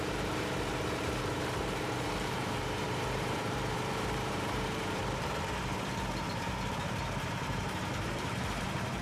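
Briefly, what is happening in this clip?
VICSEC VC13 mini excavator's engine running steadily while the boom and bucket are worked from the joystick controls.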